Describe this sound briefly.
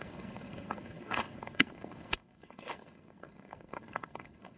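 Onions, tomatoes and noodles frying in a pressure-cooker pot on a gas burner, sizzling, while a metal ladle stirs them and clinks and scrapes against the pot.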